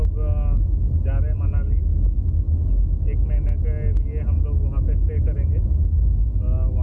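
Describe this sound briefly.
Steady low rumble of a car on the move, heard from inside the cabin, with a man's voice talking in stretches over it.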